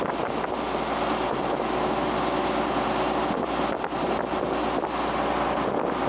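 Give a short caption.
Tractor engine running steadily while under way, heard from inside the cab, with frequent short rattles and knocks throughout.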